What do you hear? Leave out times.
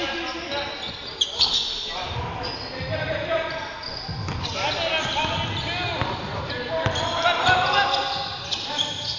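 Live sound of an indoor basketball game: a basketball bouncing on the hardwood court, with players' indistinct shouts echoing in the gym.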